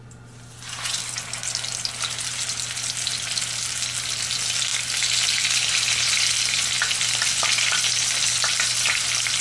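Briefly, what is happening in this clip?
Breaded striped bass fillet frying in hot oil in a skillet: steady sizzling with many small crackles.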